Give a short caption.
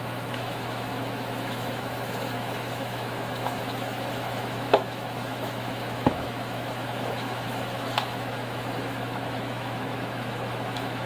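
Steady bubbling and hiss of food simmering on the stove, over a constant low hum, with a few light clicks.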